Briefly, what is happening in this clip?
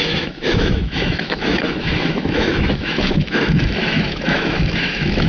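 Mountain bike ridden over a dry dirt trail: constant tyre noise with frequent rattles and knocks as the bike goes over bumps.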